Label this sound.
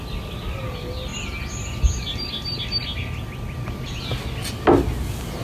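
chimney starter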